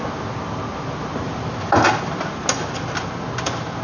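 A sharp click about two seconds in, then a lighter click and a few faint ticks: hands handling the wiring of an opened electric hotplate.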